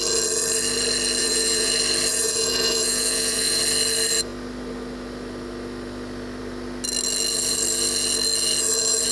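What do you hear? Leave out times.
Small bench grinder running with a steady hum while a steel spot-weld chisel is held to the wheel to bevel its tip, in three long grinding passes.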